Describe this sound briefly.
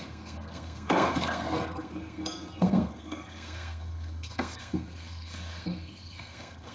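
Oily rag rubbing over a cast steel anvil, with scrapes and knocks of the anvil and tools on a wooden workbench as it is shifted around.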